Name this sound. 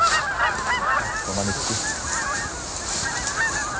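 goose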